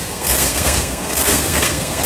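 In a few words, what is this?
freight train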